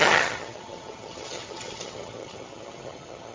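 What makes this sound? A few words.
room tone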